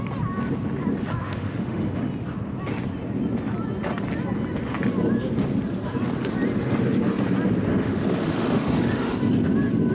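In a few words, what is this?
wind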